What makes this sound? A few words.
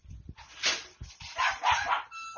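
dog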